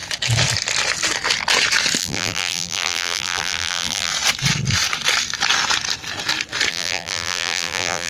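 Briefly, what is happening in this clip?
Crinkly plastic snack wrapper rustling and crackling as a sealed packet of biscuits is squeezed and kneaded by hand, crushing the biscuits inside until soft.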